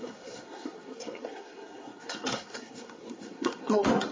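Knocking on a door: a few soft bumps, then a cluster of sharp, loud knocks about four seconds in.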